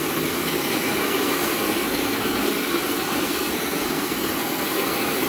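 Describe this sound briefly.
Small electric rice milling machine running steadily while hulling paddy: an even, unbroken whirring machine noise.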